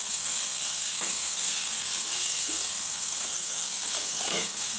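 Masala-coated chicken pieces frying and sizzling in a nonstick kadai while a wooden spatula stirs them, with a couple of short scrapes of the spatula against the pan, about a second in and near the end.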